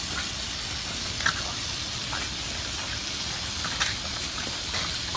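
Garden hose spray hissing steadily as the water patters down, with a few faint, short, high squeaks.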